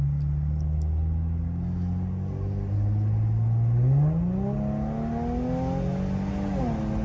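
Infiniti Q50 Red Sport's twin-turbo 3.0-litre V6 under hard acceleration, heard from inside the cabin. The revs climb steadily, then rise quickly about four seconds in. About six and a half seconds in they drop with an upshift and pull on.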